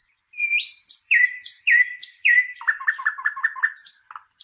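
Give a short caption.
Thrush nightingale (sprosser) singing.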